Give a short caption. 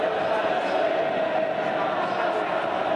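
Continuous, loud babble of several men's voices talking over one another.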